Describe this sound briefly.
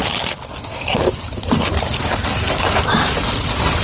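Thin clear plastic bag crinkling and rustling in irregular bursts as it is handled and pulled open.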